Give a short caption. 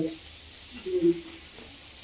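Spice-marinated fish steaks shallow-frying in oil in a pan, with a steady sizzle.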